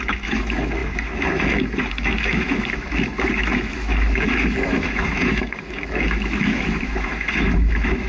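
Water rushing and splashing along the hull of a small sailing dinghy sailing fast through choppy water, with spray coming over the bow. Wind buffets the microphone with a gusty, irregular rumble underneath.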